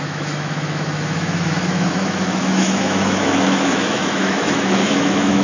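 Class 55 Deltic diesel-electric locomotive's twin Napier Deltic two-stroke diesel engines running as it approaches, growing steadily louder. The engine note rises about two seconds in.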